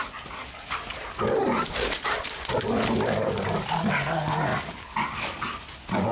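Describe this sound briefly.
Dogs growling while play-fighting.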